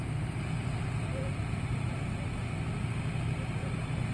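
Two diesel tractors, hitched back to back for a tug-of-war pull, running steadily with a low, even drone that neither rises nor falls.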